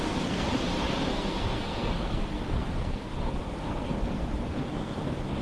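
Stand-up jet skis racing on open water, their engines running steadily at speed, heard through heavy wind noise on the microphone.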